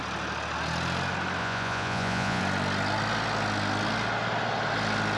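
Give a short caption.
Eicher 480 tractor's diesel engine running under load, pulling the tractor and its rotavator up a muddy bank.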